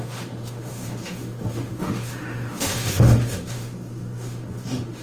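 Handling noise from a small plastic sprinkles tub: clicks and knocks of the lid being fiddled with, with one louder knock a little over two and a half seconds in.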